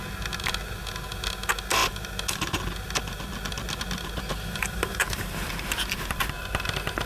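Handling noise on a DSLR's built-in microphone as the camera is reframed: irregular sharp clicks and knocks in two clusters, the loudest about two and two and a half seconds in, over a steady hiss and low hum.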